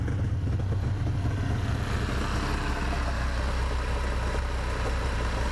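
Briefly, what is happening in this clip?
Yamaha LS2000 jet boat's twin GP1200 two-stroke engines idling steadily out of the water while their jet pumps are flushed with a garden hose.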